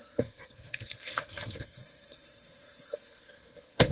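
Light clicks and taps of a plastic container against the rim of a mixing bowl as whisked milk, egg and banana mixture is poured out, with one sharp knock near the end as the container is upended over the bowl.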